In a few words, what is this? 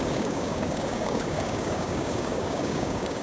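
creek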